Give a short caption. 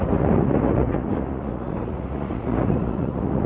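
Outdoor rumble with wind buffeting the phone's microphone.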